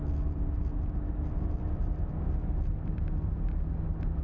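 Renault Megane II 1.6 16v petrol engine and road noise heard from inside the cabin while driving at a steady speed: a constant low rumble with a steady engine hum. The car is running normally on its newly replaced fuel pump.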